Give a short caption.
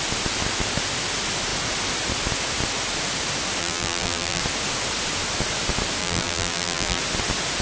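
Steady static hiss with nothing else in it, brightest in the high range. This is the sign of a failed camera audio recording that picked up only noise.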